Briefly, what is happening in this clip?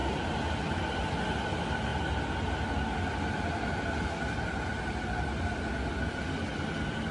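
Toei 10-300 series subway train pulling into an underground station and slowing to a stop, wheels rumbling on the rails.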